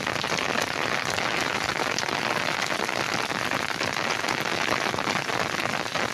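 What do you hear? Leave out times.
Heavy rain pouring steadily, a dense, even hiss of drops that holds without let-up.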